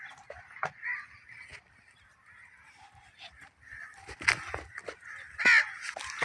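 Several short animal calls, the loudest about five and a half seconds in, with a few knocks and scuffs between them.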